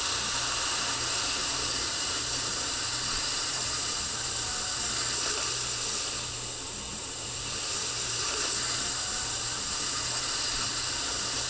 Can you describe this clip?
Sound effects > Human sounds and actions
Air, steady aerosol hiss. Human imitation. Looped. Comical.